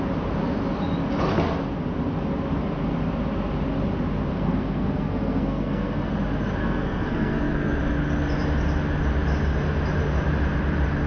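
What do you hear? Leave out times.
Inside a Kelana Jaya line LRT car, a Bombardier Innovia Metro with linear induction motor drive.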